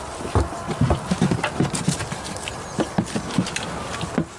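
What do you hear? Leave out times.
Goats browsing on leafy branches: rustling leaves and tearing stems, with irregular sharp knocks of hooves and branches on a plastic tub.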